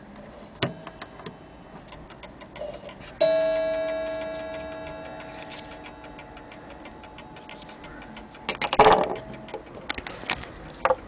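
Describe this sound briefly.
Coiled wire gong of a German HAS striking mantel clock ringing.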